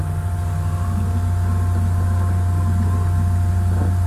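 Steady low electrical hum, with a faint thin steady tone above it.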